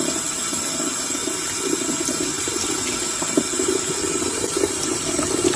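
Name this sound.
water tap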